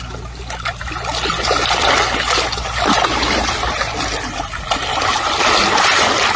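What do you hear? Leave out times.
Muddy water splashing and sloshing as a baby elephant rolls in a shallow pool, coming and going in irregular swells.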